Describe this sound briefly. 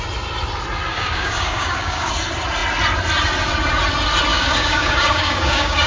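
The miniature turbine jet engine of a radio-controlled T-45 model jet, whining steadily as the model flies overhead. Its pitch slowly falls and rises as the model passes.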